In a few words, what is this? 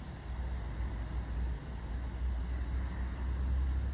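boat engine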